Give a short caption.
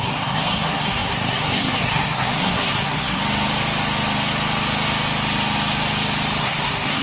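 Hisaki LP6500B generator's 420cc single-cylinder OHV four-stroke petrol engine running at a steady speed.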